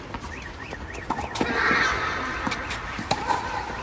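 Tennis rally on a clay court in a large indoor hall: a string of sharp racket strikes and ball bounces. A brief cry is heard about halfway through.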